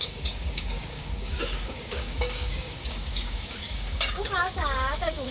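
Metal utensil stirring and scraping a yam salad in a stainless steel mixing bowl, with scattered sharp clinks, over a steady low rumble. Near the end a rapid run of wavering squeaks joins in.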